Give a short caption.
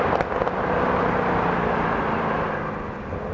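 Mercedes-Benz C63 AMG's 6.2-litre V8 running hard at speed.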